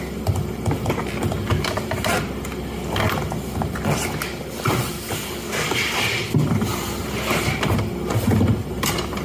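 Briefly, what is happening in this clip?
Hands working on a car's plastic center console with a screwdriver: scattered clicks, taps and knocks of plastic trim and tool.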